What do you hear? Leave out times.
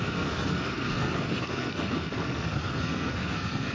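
Motorcycle riding, heard from a camera mounted on the bike: steady wind and road noise over the engine.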